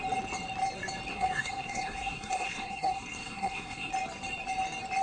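Small bells on a pony's harness ringing steadily as it walks, with its hooves clip-clopping on a stone path.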